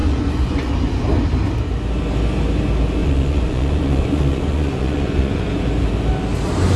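Eizan Electric Railway train running, a steady low rumble heard from inside the carriage. Near the end the rumble drops away.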